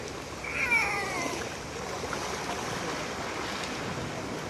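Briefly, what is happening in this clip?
Small waves washing onto a pebble beach, a steady wash of surf.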